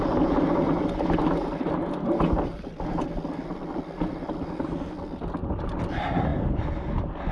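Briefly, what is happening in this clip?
Fat-tyre mountain bike rolling over a sandy trail and sandstone: a steady rumble and rattle from the tyres and bike, with wind on the camera microphone.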